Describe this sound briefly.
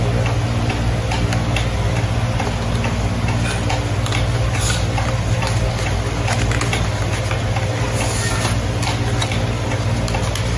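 Sheet of origami paper being folded and pressed flat by hand, giving soft rustles and many small clicks, over a steady low hum.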